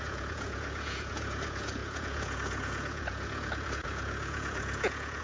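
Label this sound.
vehicle engine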